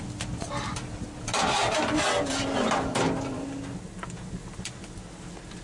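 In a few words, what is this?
pouring liquid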